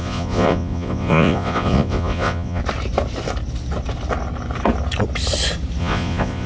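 Small objects being handled on a workbench: scattered light clicks and taps, one sharp click about four and a half seconds in, then a brief rustle, over a steady low hum.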